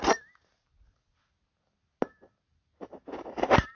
Sound effects > Objects / House appliances
This sound was made by shakily scraping the bottom of an aluminum deodorant can on my wooden floor, and then lifting it up so you can hear the can resonate. Use this sound however you like. Recording device used: Phone Microphone